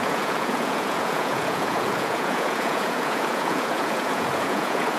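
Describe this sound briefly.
Shallow mountain stream running over rocks: a steady rush of water whose tone shifts slightly a couple of times.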